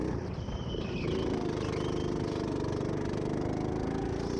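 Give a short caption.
Rental go-kart engine heard from the driver's seat, running at full throttle, its pitch climbing along the straights and dropping briefly several times as the driver lifts off for corners.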